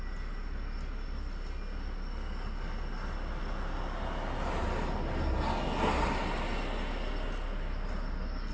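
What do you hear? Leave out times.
Steady low outdoor rumble.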